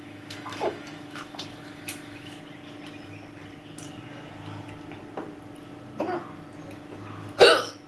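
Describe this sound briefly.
Eating by hand: rice being mixed on a plate and chewed, with small clicks and mouth sounds over a steady hum.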